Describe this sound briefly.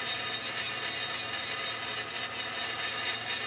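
Metalworking machinery running steadily on a cast-iron engine block, a continuous grinding, rasping noise.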